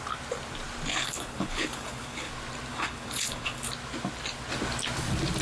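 Close-miked eating sounds: bites into and chewing of a Jollibee Aloha Burger, with a few sharp crisp crunches, the sharpest near the end. A faint steady hum from an electric fan runs underneath.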